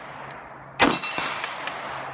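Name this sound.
gunshot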